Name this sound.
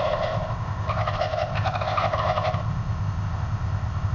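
turkey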